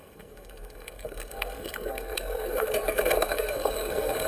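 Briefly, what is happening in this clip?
Wind rushing over a bicycle-mounted camera and tyre rumble on asphalt, both growing steadily louder as a 1968 Schwinn Stingray gathers speed downhill from a standstill.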